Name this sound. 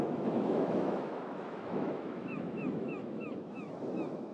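ocean waves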